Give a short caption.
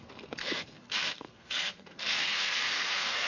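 Cordless drill spinning an ice auger into lake ice: scattered knocks and handling sounds.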